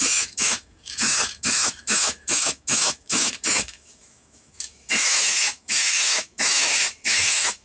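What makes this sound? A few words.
spray paint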